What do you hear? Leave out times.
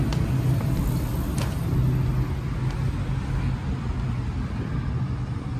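Steady rumble of passing car traffic.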